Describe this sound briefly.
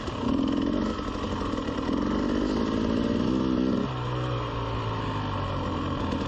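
Dirt bike engine running at low trail speed, the throttle opening and closing.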